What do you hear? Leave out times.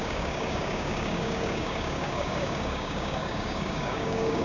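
City diesel bus engines running with steady street traffic noise.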